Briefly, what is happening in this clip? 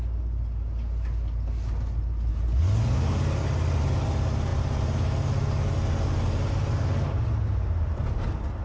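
A 1970 Ford pickup's engine running, heard from inside the cab.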